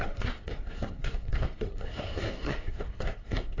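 A deck of large oracle cards shuffled overhand by hand: a fast, uneven run of soft flicks and taps as the cards slide off the pack.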